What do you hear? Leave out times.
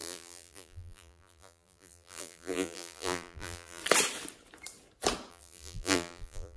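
Hands squeezing, stretching and poking pink glitter slime mixed with small beads: slime squishing in quick, irregular bursts of short crackles.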